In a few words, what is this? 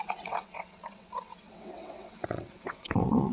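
beer pouring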